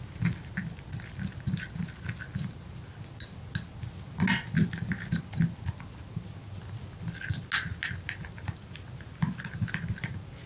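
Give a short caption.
Plastic spoon stirring a thick, wet paste in a small glass bowl: faint scraping and light irregular taps against the glass.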